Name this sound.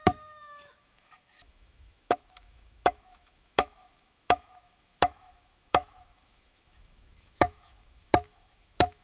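wooden pole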